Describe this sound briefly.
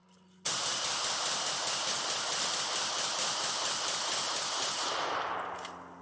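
Rapid semi-automatic gunfire from an Emperor Arms Cobra 12 gas-piston 12-gauge shotgun, fed from a drum magazine, and a rifle fired at the same time.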